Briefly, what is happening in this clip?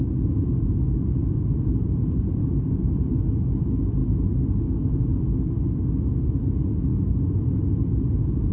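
Steady cabin noise of a Boeing 737-900ER in flight: the low, even rumble of airflow and its CFM56-7B turbofan engines heard from a window seat.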